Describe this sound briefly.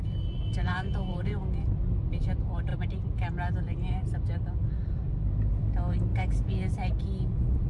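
Steady low rumble of a car's engine and tyres heard from inside the cabin, under talking.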